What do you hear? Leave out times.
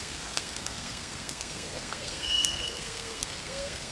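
Steady rain falling on the ground and leaf litter, an even patter throughout, with a few brief high sounds over it.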